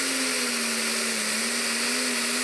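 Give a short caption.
Pro stock pulling tractor's turbocharged diesel engine at full power under load as it drags a weight-transfer sled down the track. Its pitch wavers up and down as the tractor bounces.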